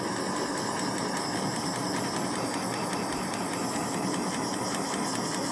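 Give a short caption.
Small handheld torch burning with a steady hiss as its flame is played over wood treated with scorch-marker fluid, heating it so the design scorches brown.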